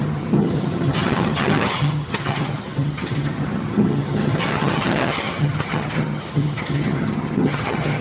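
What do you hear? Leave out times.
Fully automatic four-cavity PET stretch blow moulding machine running.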